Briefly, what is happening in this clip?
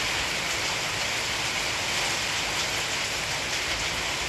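A steady, even hiss of rain that does not change in level.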